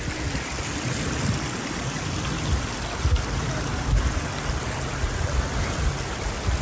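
Steady rushing of a small meltwater stream, with low, irregular bumps underneath and a sharper knock about three and a half seconds in.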